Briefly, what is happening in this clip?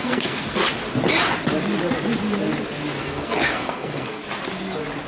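Indistinct talking from people close by.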